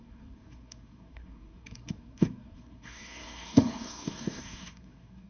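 Pen-style electric precision screwdriver whining for about two seconds, its pitch shifting, as it drives out a small Phillips screw. A few light clicks and taps of handling come before it.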